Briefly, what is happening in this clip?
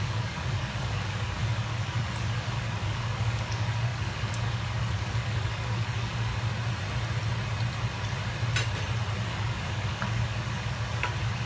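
Chicken and mushrooms sizzling in a stainless steel frying pan while a wooden spatula stirs them, with a few sharp clicks of the spatula against the pan. A steady low hum runs underneath.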